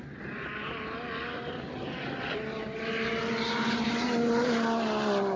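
Nissan Patrol's swapped-in VR38DETT twin-turbo V6 pulling hard at full throttle on a drag run, with a rushing hiss above the engine note. The sound grows louder, then drops in pitch near the end as the truck speeds away.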